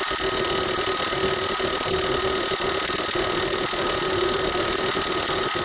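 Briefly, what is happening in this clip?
Steady helicopter cabin noise picked up by an open microphone inside the cabin: an even hiss with a constant hum and a high whine, unchanging throughout.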